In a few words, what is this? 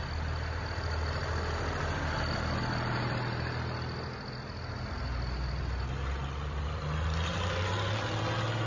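tractor engine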